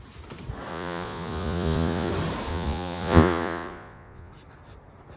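Sliding barn door rolled along its overhead track, a rumbling slide that builds over a couple of seconds and ends in one sharp knock as the door hits its stop.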